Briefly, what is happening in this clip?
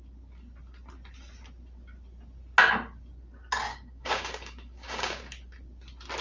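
Metal spoon clinking and scraping against a small metal saucepan in a handful of separate strokes.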